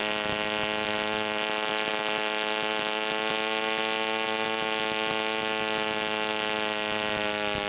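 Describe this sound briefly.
YS FZ63S four-stroke model-aircraft glow engine running at high speed without a muffler, turning an APC 11x7 propeller.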